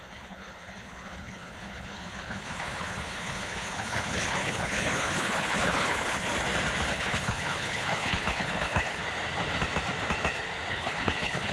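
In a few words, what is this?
steam locomotive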